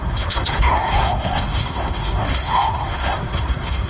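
Dog whining softly twice, a drawn-out falling whine about a second in and a short one near three seconds, with a few sharp clicks in the first second.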